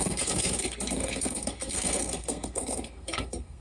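Dry pinto beans poured by hand into a half-gallon glass canning jar: a run of small clicks and rattles as the beans hit the glass and each other, thinning out toward the end.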